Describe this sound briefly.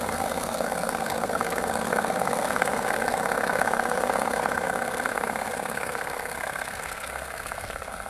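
Small vertical steam engine of a gas-fired model steam launch running fast, a rapid even beat of exhaust puffs.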